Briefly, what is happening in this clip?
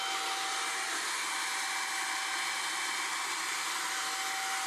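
Toro electric leaf blower running flat out, a steady whine over rushing air as it blows into a homemade hovercraft's skirt.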